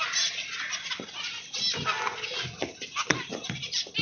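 A flock of aviary finches chirping in many short, high calls, with scattered clicks and knocks.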